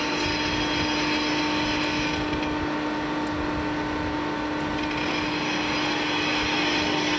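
Railway snow-clearing train's engine running in a steady drone with a constant hum and hiss.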